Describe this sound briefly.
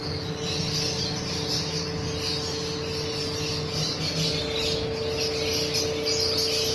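A group of caged peach-faced lovebirds chattering with continuous high chirping. Four short, much louder shrill calls stand out from the chatter. A steady low hum runs underneath.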